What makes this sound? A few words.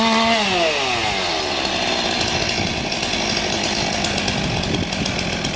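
chainsaw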